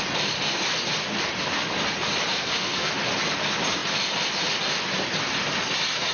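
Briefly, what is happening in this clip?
Coal hopper cars of a unit coal train rolling past, their wheels clicking over the rail.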